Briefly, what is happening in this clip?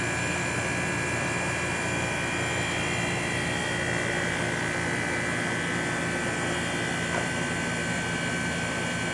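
Central air conditioner's outdoor condenser unit running steadily, its fan and compressor droning with several constant tones, while water mist sprays over the coil from misting nozzles fed by a compressor-switched solenoid valve.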